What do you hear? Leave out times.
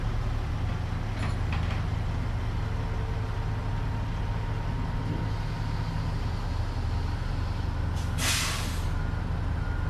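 Heavy diesel semi tractor engine running steadily at idle.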